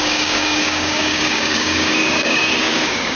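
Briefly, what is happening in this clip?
Veniibot N1 robot vacuum running.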